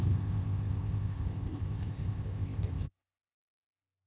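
Pickup truck engine idling with a steady low rumble, heard from inside the cab. The sound cuts off suddenly about three seconds in.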